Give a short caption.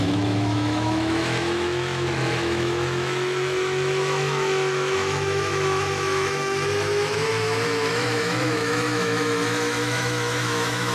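Pulling tractor's engine at full throttle during a pull.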